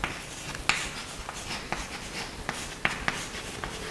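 Chalk writing on a chalkboard: faint, irregular taps and short scratches of the chalk stick as words are written, the sharpest tap about a second in.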